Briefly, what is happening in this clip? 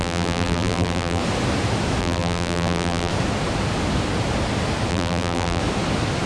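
Steady rushing roar of a waterfall pouring into its plunge pool, the river running high after rain.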